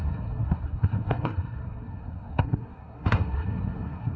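Aerial firework shells bursting in an irregular string of sharp bangs, several in quick pairs, over a steady low rumble.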